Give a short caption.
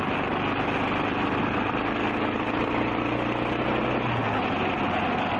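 Yamaha XT250 single-cylinder four-stroke motorcycle engine running under way, heard from on the bike under a steady rush of wind and road noise. The engine note dips and climbs again a couple of times as the throttle changes through the bends.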